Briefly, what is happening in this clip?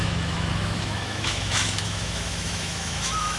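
A steady low motor hum under an even wash of noise.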